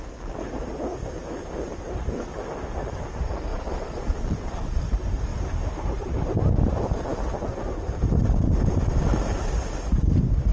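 Wind buffeting the camera microphone, a steady rushing noise with irregular low gusts, strongest in the second half.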